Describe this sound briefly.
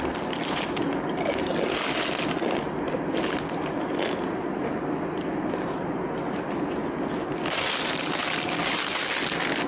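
Thin clear plastic bag crinkling and rustling as it is handled and opened, in two louder bouts.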